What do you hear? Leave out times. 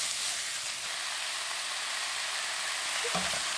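Thin-sliced pork belly sizzling steadily in a hot nonstick wok.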